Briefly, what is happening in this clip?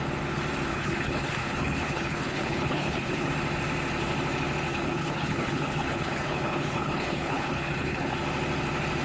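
Case CS 150 tractor's diesel engine running steadily, heard from inside the cab while working with a slurry tanker.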